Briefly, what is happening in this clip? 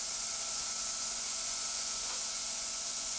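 Steady hiss of escaping cold gas around a frost-covered glass cylinder in which argon is being frozen into a solid, with a few faint ticks scattered through it.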